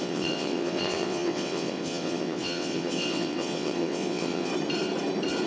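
Temple bells clanging in a fast, steady rhythm, about three strikes a second, over a loud, dense clattering din: the ringing that accompanies a Hindu aarti.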